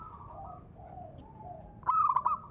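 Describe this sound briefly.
Zebra dove cooing.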